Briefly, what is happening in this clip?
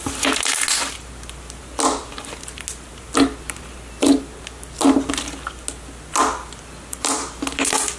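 Thick, glossy slime being stretched and squished by hand, making irregular sharp clicks and pops, the 'super clicky' sound of a thick slime.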